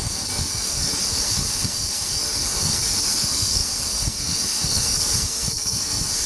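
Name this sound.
ultrasonic cleaner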